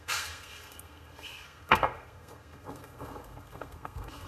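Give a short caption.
Wooden chopsticks stirring pancake batter, made from packaged mix and water, in a glass bowl.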